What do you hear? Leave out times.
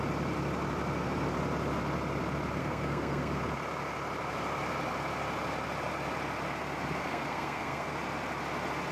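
Sonalika DI-50 tractor diesel engine running steadily while powering a portable rice mill, the engine and mill together making a dense, continuous mechanical din.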